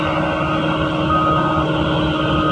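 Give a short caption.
Cat 306E2 mini excavator's diesel engine running steadily at a low level.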